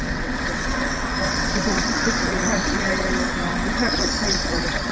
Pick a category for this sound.
Soundscapes > Nature